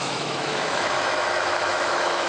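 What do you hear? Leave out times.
Diesel engines of large farm tractors and a Krone Big X self-propelled forage harvester running while chopping maize for silage.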